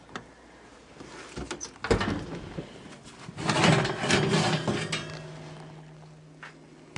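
Knocks and clatter of a metal baking sheet of cookies being taken out of the oven, loudest about three and a half to four and a half seconds in, followed by a low steady hum for about two seconds.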